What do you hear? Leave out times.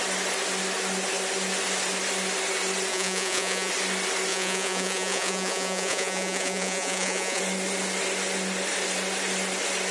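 Peanut-picking machine running steadily under load as peanut vines are forked into it, beating the pods off and shredding the stalks: a loud, even mechanical din with a constant low hum.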